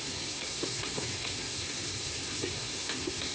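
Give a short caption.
Frigidaire electric range's touchpad timer button pressed repeatedly to set the timer.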